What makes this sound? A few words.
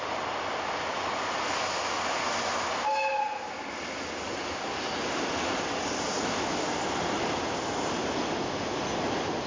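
freight train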